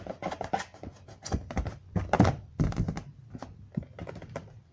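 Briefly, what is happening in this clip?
Latex balloon bumped about and rubbing close to the microphone.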